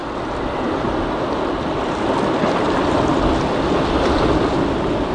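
Sea surf washing on the shore: a steady rush of water that swells a little about two and a half seconds in, then eases.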